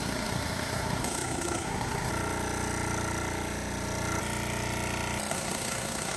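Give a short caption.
Light clicks as a blade is clamped into a scroll saw.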